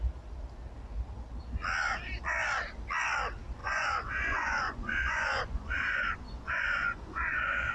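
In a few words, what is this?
animal call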